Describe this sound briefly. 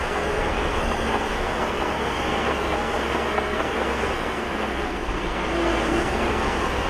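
Diesel engine of heavy earthmoving machinery running steadily under work, a constant drone with a faint high whine above it.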